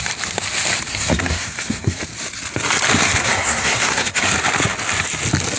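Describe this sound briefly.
Bubble-wrap packaging crinkling and crackling as a new water pump is unwrapped from its box.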